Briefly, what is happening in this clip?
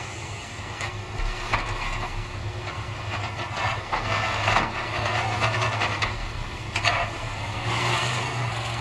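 A vehicle engine running at a steady idle.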